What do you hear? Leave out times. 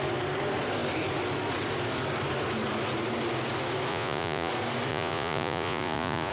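A pack of dirt-track race cars running at racing speed on a dirt oval, their engines loud and steady, many cars blending into one continuous drone.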